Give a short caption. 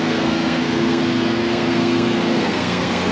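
Sea-Doo GTX jet ski running at speed, its engine a steady drone that shifts pitch a few times, under a heavy rush of wind and water spray.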